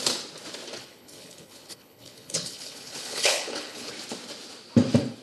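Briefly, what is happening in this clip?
Bubba Blade fillet knife slicing through a croaker on a plastic cutting board: several separate scraping, rasping strokes as the blade works along the fish.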